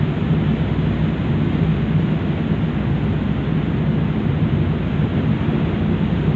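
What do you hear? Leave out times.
A passenger ferry's engines drone steadily under way, with wind buffeting the phone's microphone.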